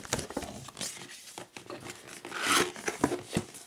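Cardboard graphics-card retail box handled and opened by hand: rustling, rubbing and small taps of cardboard, with a longer, louder scrape about two and a half seconds in.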